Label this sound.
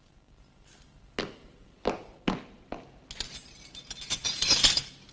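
clatter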